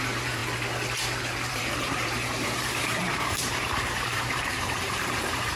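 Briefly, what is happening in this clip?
Steady rush of running water with a low steady hum beneath it, broken by about five short, sharp clicks.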